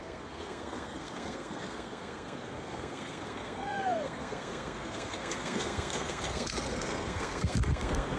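Shallow, rocky river rushing steadily past and under an inflatable tube. A short gliding cry comes at the start and another about three and a half seconds in. From about seven and a half seconds in, loud low thumps and rumble from wind and handling on the phone's microphone.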